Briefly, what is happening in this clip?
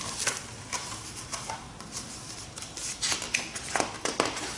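Paper book being handled and its pages turned: irregular rustles and light taps.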